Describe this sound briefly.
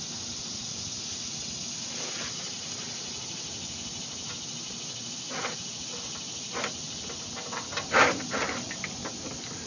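Cold engine oil draining from the open drain-plug hole of the oil pan in a thin, steady stream, a continuous hissing splash into the catch pan. A few light clicks and knocks from handling come through at intervals.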